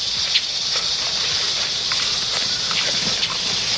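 Rainforest ambience: a steady high insect drone with scattered faint ticks and rustles.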